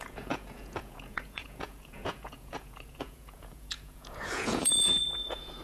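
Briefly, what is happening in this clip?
Close-up eating sounds of rice and egg curry eaten by hand: wet chewing with many small mouth clicks and lip smacks.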